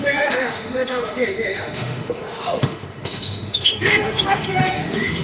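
Basketball bouncing on a hard court during play, a string of sharp impacts, with players shouting to each other over it.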